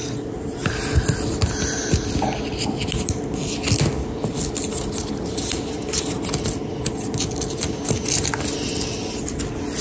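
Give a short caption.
Cardboard box and paper packaging of an iPhone charging cable being handled and unwrapped: scattered light clicks, taps and short rustles.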